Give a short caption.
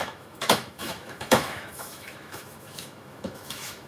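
A sliding paper trimmer cutting a sheet of patterned designer paper at an angle: a few sharp clicks and scrapes of the cutting head on its rail.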